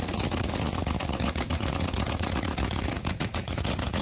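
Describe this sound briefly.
Sixteen water-cooled .303 Vickers machine guns firing together in one long burst of continuous, overlapping automatic fire.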